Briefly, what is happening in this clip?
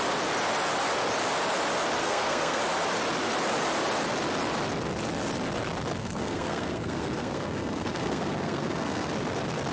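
Loud, steady wind noise.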